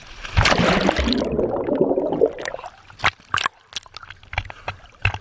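A splash as a swimmer goes off a sit-on-top kayak into the sea, followed by about two seconds of bubbling and gurgling heard through a camera dipping below the surface. Then scattered sharp clicks and small splashes of water at the microphone.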